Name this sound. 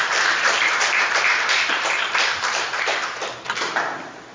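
applause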